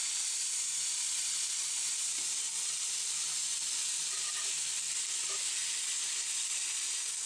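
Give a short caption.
Hake fillets frying on a ridged cast-iron grill pan.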